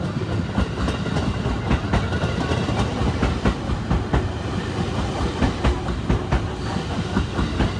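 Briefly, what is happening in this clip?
JR East 255 series electric express train passing close by, its wheels clacking rapidly over the rail joints.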